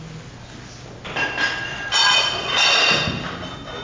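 Metallic clinks from a loaded Olympic barbell and its plates as the lifter grips and sets the bar before the lift. There is a faint clink about a second in, a sharp clink just after two seconds, and a louder ringing clank about three seconds in.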